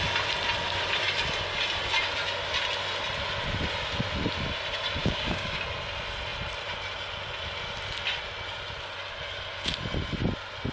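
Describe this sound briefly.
Tractor engine pulling a disc harrow through stubble, the discs cutting and turning the soil.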